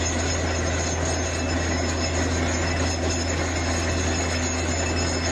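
Borewell drilling rig running at the bore while it throws up muddy water: a loud, steady machine drone with a deep hum and a thin high whine, unchanging throughout.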